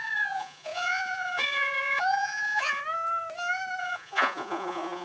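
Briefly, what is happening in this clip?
Domestic cat meowing in protest while being held and cuddled against its will: one drawn-out meow.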